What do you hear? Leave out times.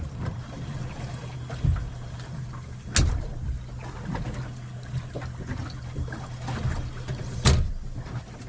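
A small boat at anchor: a steady low hum runs under the sound of the hull.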